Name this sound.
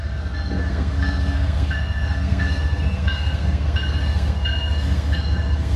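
freight train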